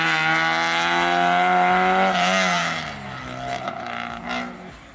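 A car engine accelerating hard, its pitch climbing steadily for about three seconds, then falling away sharply and running on at lower revs, fading toward the end.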